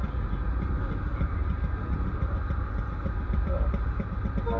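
Small engines of railway motorcars (track speeders) idling together, a low steady rumble with a rapid, uneven putter. A brief pitched tone sounds near the end.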